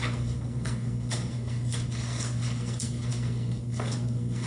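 Packaging paper rustling and crinkling in short irregular bursts as it is pulled and unwrapped from a new purse, over a steady low hum.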